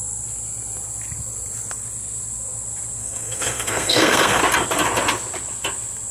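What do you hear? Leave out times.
A steady, high-pitched chorus of insects such as crickets in summer vegetation.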